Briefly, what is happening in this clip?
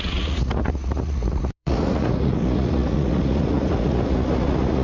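A vehicle driving along a road, heard from inside through an open window.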